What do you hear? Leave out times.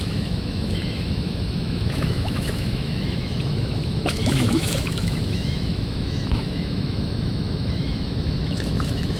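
Steady low rumble of wind and water.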